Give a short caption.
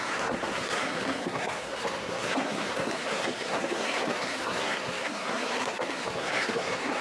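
Lake water splashing and lapping close to the microphone, with wind buffeting it.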